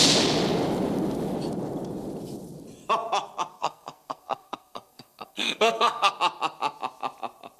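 A sudden loud noise effect that dies away over about three seconds, then a person's long, rhythmic mocking laugh, about five 'ha's a second, from about three seconds in.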